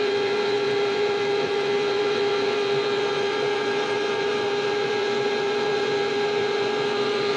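Electric meat grinder's motor running steadily with an even hum, mincing fireweed leaves.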